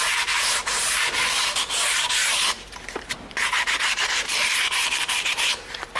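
120-grit sandpaper rubbed in quick rasping strokes along the edge of a fiberglass-faced recurve bow limb, stopping briefly about two and a half seconds in and again about five and a half seconds in.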